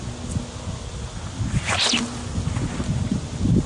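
A 41-inch sling swung and let fly about two seconds in: one short, sharp whoosh as the cord whips round and the concrete gland leaves the pouch. Soft low thumps sound before and after it.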